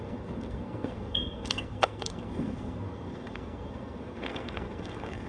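A few light clicks and clinks of utensils and tableware, then soda poured from a can into a cup of ice, a short fizzing splash near the end.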